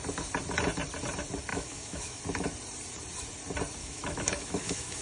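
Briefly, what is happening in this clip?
A stirring utensil scraping and tapping against a pan in irregular strokes as flour is worked into chopped onion frying in oil, with a faint sizzle under it. The flour is being cooked in the fat until light golden, the first stage of the croquette sauce.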